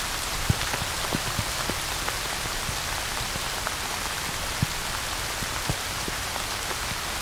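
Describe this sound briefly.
Steady rain falling: an even hiss with scattered sharp, louder drops landing close by.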